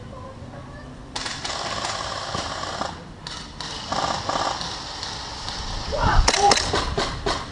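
Airsoft guns firing: a rapid rattling burst of automatic fire about a second in, another spell of it a little later, then several sharp single cracks in the last two seconds.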